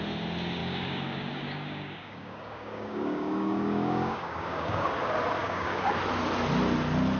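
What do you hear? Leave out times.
Lexus IS F's 5.0-litre V8 driven hard past the roadside several times, its engine note climbing in pitch and dropping back again and again as it accelerates out of corners and changes gear, with tyre and road noise under it.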